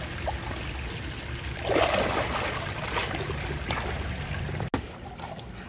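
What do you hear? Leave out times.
Pool water lapping and trickling around a swimming dog.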